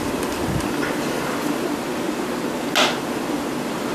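A single sharp click about three seconds in: the cap popping off a plastic lip balm tube. Otherwise faint room tone.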